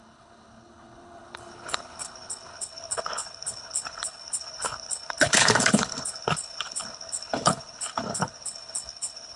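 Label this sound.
crickets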